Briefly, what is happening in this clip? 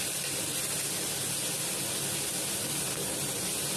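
Sliced onions and beef stir-frying in a steel wok over a gas flame: a steady sizzle, with a metal spatula scraping and now and then clicking against the wok as the food is tossed.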